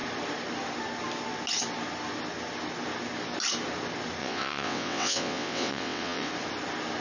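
Four sharp clicks and taps of a metal cake scraper and other decorating tools handled against hard kitchen surfaces, spaced about two seconds apart, over a steady low room hum.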